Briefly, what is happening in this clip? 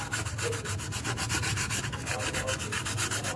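Coarse sandpaper rubbed quickly back and forth by hand over the rusted, holed steel muffler of an old Honda Vario scooter, in fast even strokes. It is scouring off rust to clean the spot before the hole is patched with epoxy.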